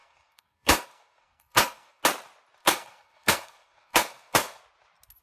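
Glock 17 9mm pistol fired eight times at an uneven pace over about five seconds. Each shot is a sharp crack with a short ring-out, and two pairs come in quick succession.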